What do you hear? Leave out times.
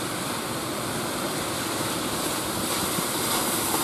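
Ocean surf breaking and rushing, with wind buffeting the microphone and an outrigger fishing boat's engine running steadily underneath.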